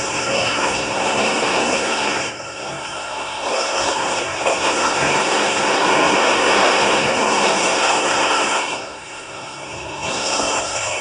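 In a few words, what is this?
angle grinder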